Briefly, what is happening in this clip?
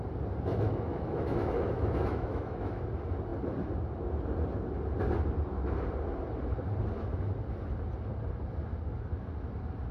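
Hankyu electric train running along the line, heard from the driver's cab: a steady rumble of wheels on rail, with a few clicks from the wheels crossing rail joints.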